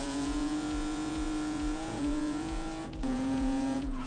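BMW car engine revving hard under acceleration. The pitch climbs at the start, holds high and steady, changes briefly twice around two and three seconds in, and falls near the end.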